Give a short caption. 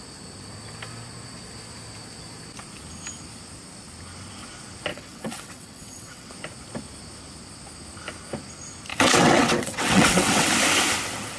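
Insects chirping steadily with a few faint knocks and crackles.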